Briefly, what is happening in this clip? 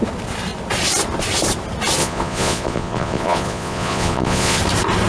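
Taffeta underskirt rustling in a string of short swishes as it is fastened and shifted on the body.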